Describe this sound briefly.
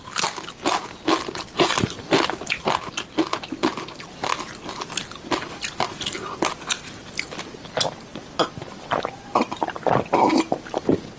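Close-miked crunching and chewing of crisp kerupuk crackers: many sharp, irregular crunches.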